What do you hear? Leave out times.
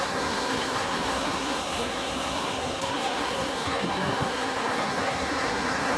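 Propane torch flame hissing steadily as it is played along the wooden frame to scorch the wood as a finish.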